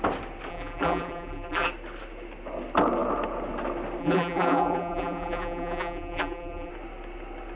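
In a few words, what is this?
handling noise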